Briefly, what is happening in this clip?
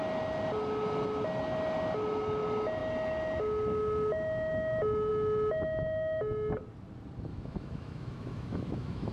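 Level-crossing warning alarm sounding a repeating two-tone chime while a diesel locomotive and a string of tank wagons roll through the crossing, with steady wheel and rail noise.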